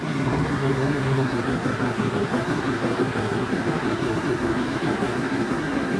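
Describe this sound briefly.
2006 Harley-Davidson V-Rod's liquid-cooled V-twin engine idling through Vance & Hines pipes, just after starting.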